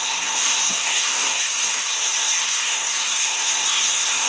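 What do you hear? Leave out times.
Sawmill band saw running steadily with its blade cutting through logs, a constant even noise.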